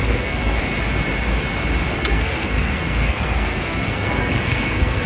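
Steady background noise with a low rumble and a faint, constant high whine, broken once by a brief click about one and a half seconds in.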